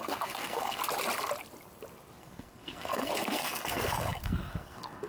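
Water splashing and sloshing in two bursts, the second starting about two and a half seconds in.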